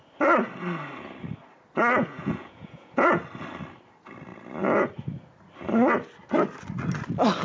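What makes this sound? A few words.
dog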